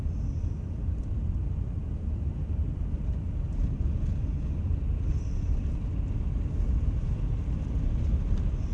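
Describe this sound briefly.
Steady low road rumble of a car driving slowly on an ice-covered highway, heard from inside the cabin: engine and tyre noise, with a few faint clicks.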